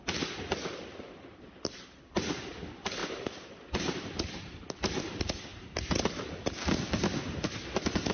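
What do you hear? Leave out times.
Fireworks firing in quick succession: shots and aerial bursts with crackling stars, going almost without a break and dipping briefly a few times.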